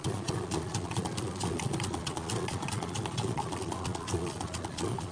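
Rapid, irregular clicking and tapping, several clicks a second, over a steady low background rumble.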